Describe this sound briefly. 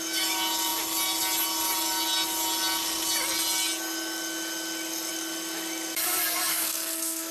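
Woodworking power machines working a hardwood panel.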